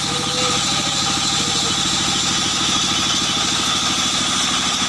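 Sawmill machinery running steadily, with a fast, even low pulsing throb. It cuts off suddenly about five seconds in.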